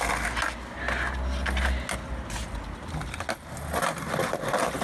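Skateboard clattering on concrete as it is picked up and stepped back on: a series of sharp clacks and knocks from the deck and trucks, bunched together near the end.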